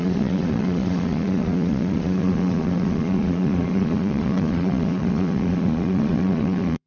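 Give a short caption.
Ferry's engines droning steadily with a strong low hum and a pulsing rumble beneath.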